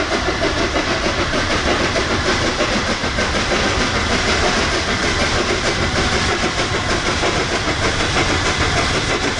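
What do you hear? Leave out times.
LNER Gresley A3 Pacific 60103 Flying Scotsman, a three-cylinder steam locomotive, working hard as it approaches with a train.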